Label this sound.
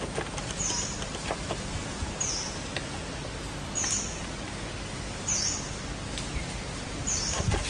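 animal call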